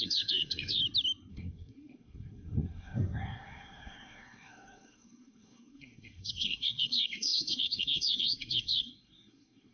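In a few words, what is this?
white-eye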